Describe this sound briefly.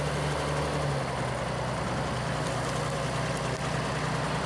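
1958 Oliver 880 tractor's six-cylinder diesel engine running steadily at low speed.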